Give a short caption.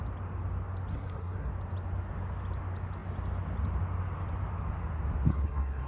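Small birds chirping again and again over a steady low rumble.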